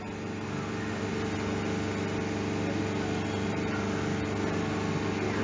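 A motor or engine running steadily: a low, even hum.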